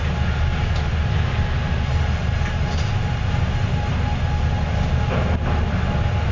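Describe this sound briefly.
Steady, loud sawmill machinery noise from a log carriage with independent headblocks as it carries a log along its rails: a dense low rumble with mechanical clatter over it.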